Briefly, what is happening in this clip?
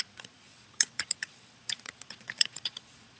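Computer keyboard keys typing a short word: a quick, irregular run of about fifteen faint keystrokes.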